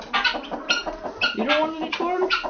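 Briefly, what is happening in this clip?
A flock of chickens clucking and calling, many short calls overlapping and repeating rapidly without a break.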